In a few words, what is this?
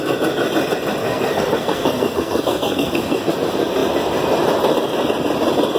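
freight train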